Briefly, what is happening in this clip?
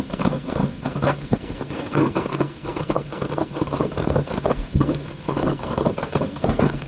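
Scissors cutting cotton knit T-shirt fabric: a long, irregular run of short snips as the blades close again and again through the cloth.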